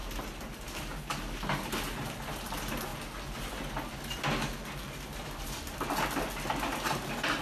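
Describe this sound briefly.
Many rats scrabbling over a wire-mesh trap lid and inside a glass tank: irregular scratching and scuffling.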